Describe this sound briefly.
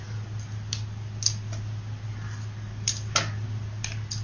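Fruit and a coconut being handled and set down on a steel plate: scattered light clicks and knocks.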